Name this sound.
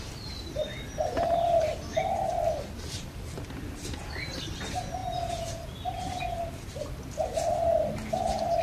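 dove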